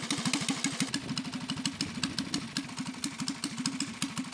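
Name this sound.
go-kart engine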